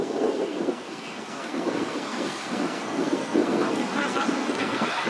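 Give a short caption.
Cricket players' voices calling out across the open field, unclear and without distinct words, with wind noise on the microphone.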